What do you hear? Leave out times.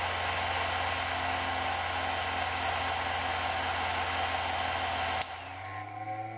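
Sapphire HD 5870 graphics card's squirrel-cage blower fan running with a loud whir and several whining tones, one of them creeping up in pitch early on; the fan's bearing is loose and the rotor jiggles from side to side, making it noisy.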